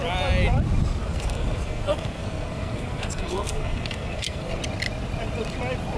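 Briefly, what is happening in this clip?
Scale RC rock crawler working over rock, its tyres and chassis knocking and scraping on the stone in many sharp, irregular clicks.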